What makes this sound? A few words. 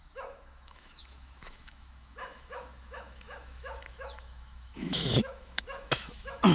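dog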